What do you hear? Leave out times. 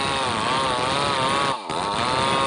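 Gasoline chainsaw running at high revs and cutting into a log end.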